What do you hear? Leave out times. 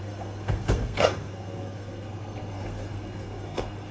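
Pots, pans and utensils clinking and knocking on a gas hob during cooking: about a dozen sharp, scattered clatters over a steady low hum.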